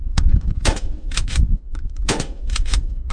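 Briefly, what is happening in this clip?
Gunfire: a long string of about twenty sharp shots, spaced unevenly at a semi-automatic pace, some louder and some fainter, over a steady low rumble.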